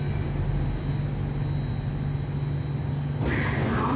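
Steady low hum inside an Alstom Metropolis C830 metro carriage, with a faint steady high-pitched tone above it. About three and a half seconds in, a sudden rush of noise starts as the carriage doors begin to slide open.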